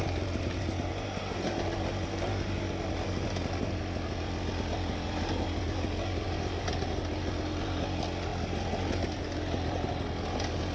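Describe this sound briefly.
Dirt bike engine running while the bike is ridden along a dirt trail, its note wavering up and down with the throttle.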